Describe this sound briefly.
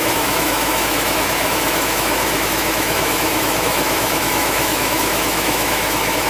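Band sawmill's blade cutting lengthwise through a long, dry hardwood log: a loud, steady sawing noise over the running machine, without a break.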